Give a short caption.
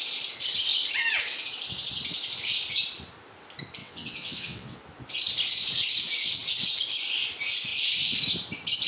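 Fischer's lovebirds chattering.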